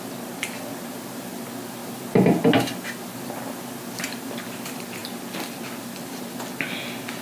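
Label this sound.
drink can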